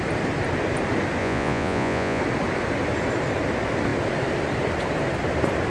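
Small mountain stream running over stones in a channel beside a path: a steady, even rush of water.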